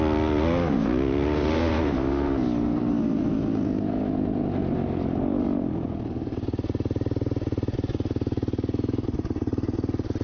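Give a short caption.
Turbocharged Yamaha YZ450F single-cylinder four-stroke dirt bike engine revving up and down under riding, its pitch rising and falling.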